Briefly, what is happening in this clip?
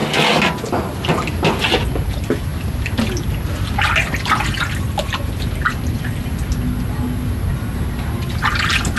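Water splashing and dripping in a stainless-steel basin as raw pig legs are rubbed and rinsed by hand, in short irregular bursts with quieter gaps between.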